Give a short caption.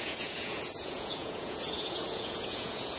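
Several songbirds singing at once: overlapping high whistled phrases, quick downward-sweeping notes and fast trills, one after another.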